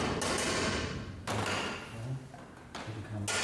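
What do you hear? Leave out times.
Hammer blows knocking at the base of a steel cabinet to nudge it into position. The blows come in quick groups, each ringing briefly.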